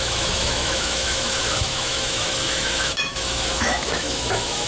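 Kitchen sounds while food is served: a steady hiss, then a few light clinks and knocks of cutlery on plates and dishes in the last couple of seconds.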